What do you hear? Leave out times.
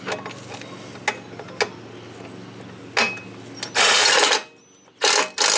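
Ryobi cordless impact driver running a bolt into an aluminum A-arm guard.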